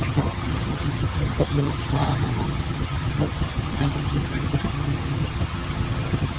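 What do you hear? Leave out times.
5.7 Hemi V8 in a 2011 Dodge Ram 1500 idling steadily, recorded close under the open hood.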